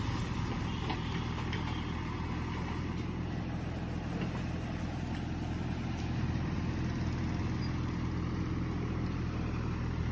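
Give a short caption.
Kirloskar diesel engine of a JCB 3DX backhoe loader running steadily at a low, even pitch as the backhoe digs.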